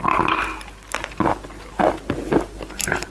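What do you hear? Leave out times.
Close-miked crunching and chewing of lumps of white chalk.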